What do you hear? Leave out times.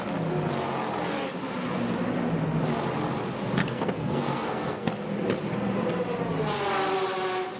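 A stream of endurance race cars going past one after another at speed, their engine notes overlapping. Each note falls in pitch as that car goes by.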